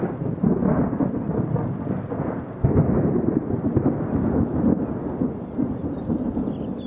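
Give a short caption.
Thunder: a crackling, rolling peal that rumbles on.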